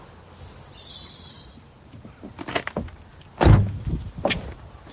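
Car door of a Mercedes SLK shut with one solid thud about three and a half seconds in, after a few lighter clicks and knocks as the door is handled.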